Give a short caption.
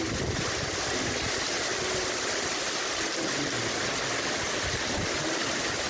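Heavy rain falling, a steady dense hiss.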